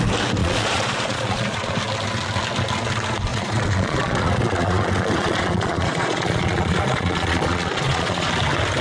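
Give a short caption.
Steady rush of moving water in a swimming pool.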